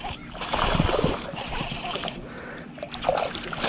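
A small hooked bass splashing and thrashing at the water's surface as it is reeled in close to the bank, in irregular bursts that are strongest in the first second and a half.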